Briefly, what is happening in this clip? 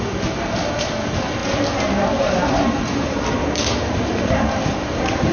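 A horse's hooves stepping through deep arena sand as it moves on a lead line: irregular footfalls with a few sharper scuffs.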